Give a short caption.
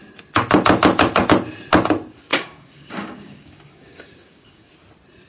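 A stainless steel plate knocking against the counter.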